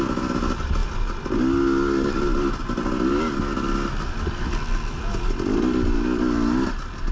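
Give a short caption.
Dirt bike engine revving hard and easing off again and again, its pitch rising and falling with the throttle, with short dips between pulls.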